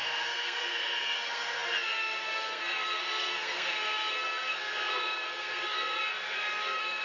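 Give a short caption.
A power tool's motor winds down to a stop.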